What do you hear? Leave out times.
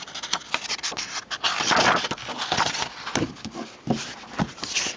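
Pages of an old printed book being leafed through by hand.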